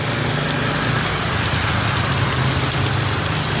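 Heavy rain falling steadily on the street and surrounding surfaces, with a low steady hum underneath.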